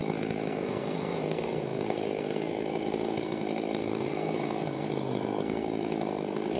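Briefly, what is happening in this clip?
Ported Stihl 461 chainsaw with a 28-inch bar cutting through a tamarack log at full throttle, the engine holding a steady note under load.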